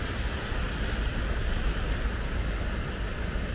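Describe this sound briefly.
Steady hiss of falling rain with a low rumble of city traffic underneath.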